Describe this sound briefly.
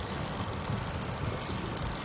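Spinning reel's drag clicking rapidly and steadily as a hooked steelhead runs and pulls line out against it.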